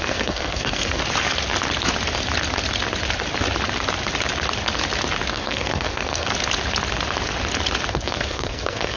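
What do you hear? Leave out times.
Rain falling on an umbrella: a steady patter with many sharp ticks of single drops striking the canopy.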